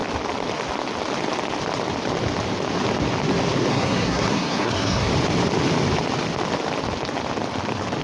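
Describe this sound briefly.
Steady rain pattering on a fabric fishing shelter, with a few brief low thuds scattered through.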